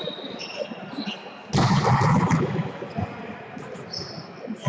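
Indoor volleyball rally: sneakers squeaking briefly on the court floor and the ball knocking, with one loud burst of noise about two seconds in.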